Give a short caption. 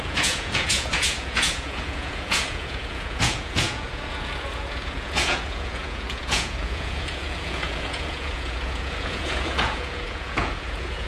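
Off-road 4x4 engine running at low revs as the vehicle creeps up wooden loading ramps into a box truck, with a dozen or so sharp knocks and clanks scattered through.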